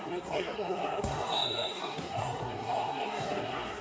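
Chatter of voices echoing in a gymnasium, with a basketball bouncing on the hardwood court in the second half. A short high-pitched tone sounds about one and a half seconds in.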